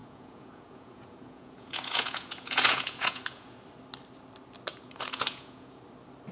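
Plastic Welch's fruit snacks pouch crinkling as it is handled, in two bursts of rustling about one and a half and four and a half seconds in, with a few light clicks between.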